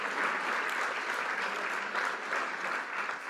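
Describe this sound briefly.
A crowd applauding.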